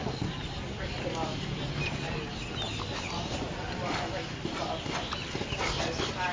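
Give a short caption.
A horse cantering and jumping on sand footing, its hoofbeats thudding.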